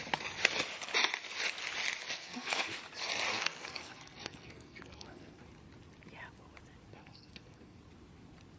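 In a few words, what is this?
whispering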